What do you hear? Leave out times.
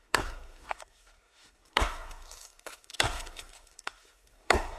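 Wood being chopped.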